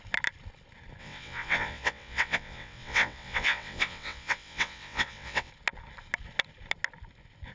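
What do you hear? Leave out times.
Mountain bike rattling down a rough, muddy trail.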